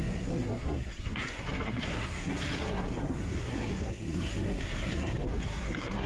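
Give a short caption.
Wind buffeting the microphone of a camera riding on an enduro mountain bike, with the tyres rolling over a dirt trail and the bike rattling over bumps.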